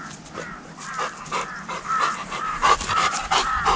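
A dog panting quickly, about three breaths a second, starting about a second in.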